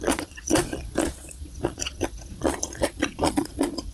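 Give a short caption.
Close-miked mukbang chewing: a person eating and chewing food with many small, irregular crunchy bites.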